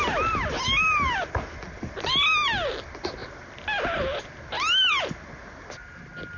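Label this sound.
kitten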